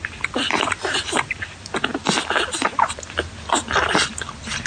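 Newborn French bulldog puppies suckling at their mother's teats: irregular wet smacking and clicking, several a second.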